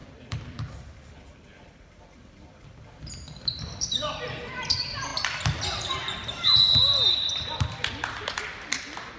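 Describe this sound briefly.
Basketball game sounds in a gym.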